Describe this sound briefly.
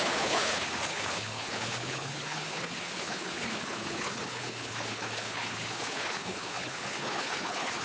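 Rushing whitewater of a big river rapid, with a jet boat's engine running under it.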